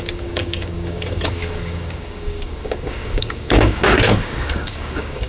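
An impact punch-down tool snapping twice in quick succession about four seconds in, seating and cutting conductors into the clips of a 66 punch-down block. Light clicks of the wires being pushed into the contacts come before.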